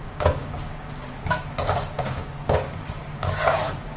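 A utensil clinking and scraping against a pan in irregular strokes while minced duck larb is stirred together with its seasonings.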